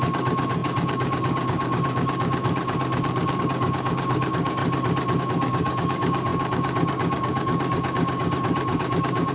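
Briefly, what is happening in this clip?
CNY portable embroidery machine stitching at speed: a fast, even clatter of needle strokes over a steady whine.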